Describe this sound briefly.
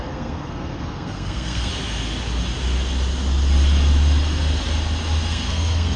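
Wind buffeting the microphone.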